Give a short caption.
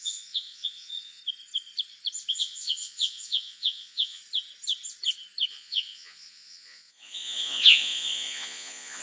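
Black-headed bulbul calling, in three spliced recordings. First comes a quick run of chirping notes.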